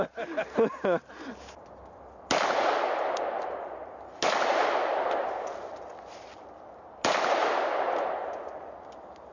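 Three shots from a Beretta semi-automatic pistol, about two to three seconds apart, each followed by a long fading echo.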